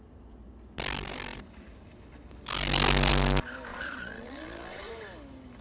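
Motorcycle engine revving in short bursts that cut off abruptly, one about a second in and a louder one around three seconds in. This is followed by a fainter engine note that wavers up and down for about two seconds.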